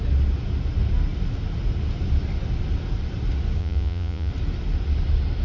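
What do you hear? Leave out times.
Low, steady rumble of an Irizar i6S Efficient coach on the move, heard from inside the passenger cabin.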